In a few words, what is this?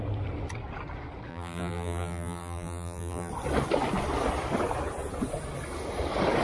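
waves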